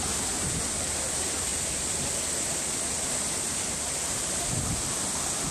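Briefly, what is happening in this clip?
River water rushing and rippling steadily: a constant hiss of moving water, with uneven low rumbles underneath.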